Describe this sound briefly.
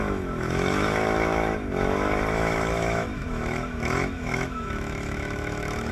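ATV engine revving up and down again and again as the quad churns through deep mud.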